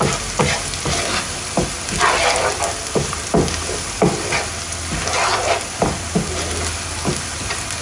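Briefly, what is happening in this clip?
Softened onions and freshly added ground spices frying in oil in a non-stick frying pan, sizzling steadily while a wooden spatula stirs and scrapes through them.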